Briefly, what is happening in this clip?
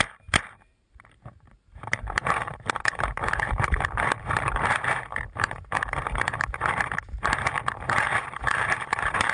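Footsteps crunching through dry leaf litter while moving fast, with rustling and knocking of carried gear and many scattered sharp clicks.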